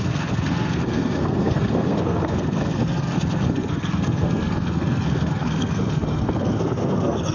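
Motorbike engine running while riding along, mixed with heavy wind rumble on the microphone.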